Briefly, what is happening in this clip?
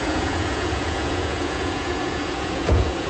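iRobot Roomba 677 robot vacuum running steadily as it cleans a hard floor.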